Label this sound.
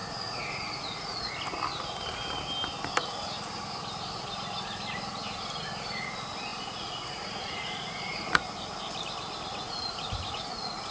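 birds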